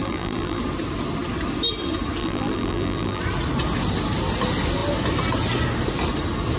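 Street wok cooking: a steady roar and hiss from the wok station, with a single sharp metal clank about one and a half seconds in.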